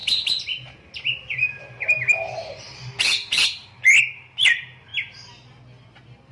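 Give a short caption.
Caged songbird singing: repeated bursts of rapid, high chirping notes with short pauses between phrases, mixed with sharp clicks.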